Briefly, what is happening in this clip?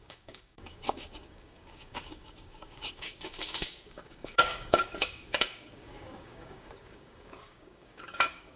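Cordless drill boring a ring of holes through a wooden board to cut out an opening for a power outlet.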